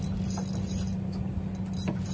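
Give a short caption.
Scattered light clicks and rattles of a spinning reel and rod being worked while a hooked fish is fought, over a steady low engine hum.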